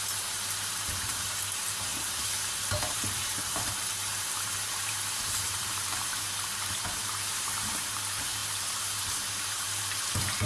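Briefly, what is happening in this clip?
Aloo samosas deep-frying in oil over medium-low heat: a steady sizzle, with scattered light clicks and knocks of the perforated steel skimmer against the pan as they are turned.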